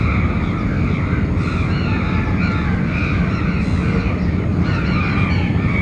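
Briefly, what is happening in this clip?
Crows cawing repeatedly over a steady low hum of morning city traffic.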